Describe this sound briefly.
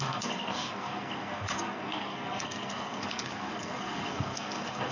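Computer keyboard typing: irregular key clicks at an uneven pace, a few strokes sharper than the rest.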